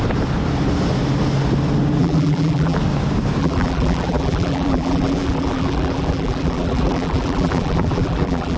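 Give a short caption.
Wind buffeting a car-mounted camera microphone at driving speed, with the low hum of the Dodge Challenger R/T's 5.7-litre HEMI V8 and road noise underneath.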